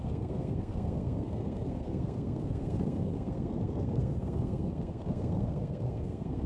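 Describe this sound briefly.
Steady rush of wind on the microphone at the open window of a moving passenger train, over the low rumble of the coaches running on the track.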